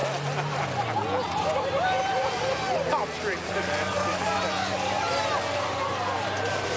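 Spectators in the grandstand chattering and calling out, many voices overlapping, over the steady low drone of the cars' engines running on the dirt track.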